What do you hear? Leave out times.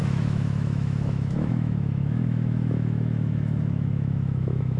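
Honda Grom's 125 cc single-cylinder motorcycle engine running on the move.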